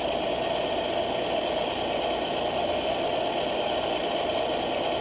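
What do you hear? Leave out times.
ESU LokSound decoder's GE Dash 9 diesel prime-mover sound played through an ESU 50348 18x35 passive-radiator speaker in an HO-scale model, running steadily.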